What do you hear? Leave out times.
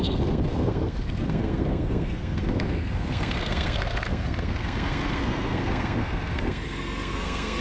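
Motorcycle on the move.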